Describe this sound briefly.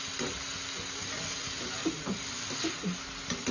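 Masala-coated chicken pieces sizzling in oil in a kadai while a spoon stirs them. Over the steady frying hiss.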